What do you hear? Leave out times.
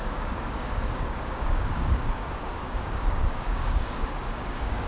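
City street traffic.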